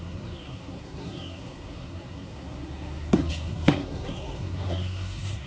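Two sharp clicks a little over halfway through as a small metal tool is handled against a wooden handle scale while epoxy is spread on it, over a steady low hum. Faint short falling chirps come a few times.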